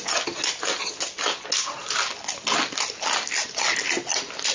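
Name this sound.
chewing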